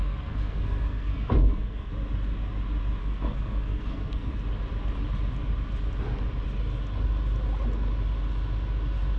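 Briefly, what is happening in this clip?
A steady low rumble.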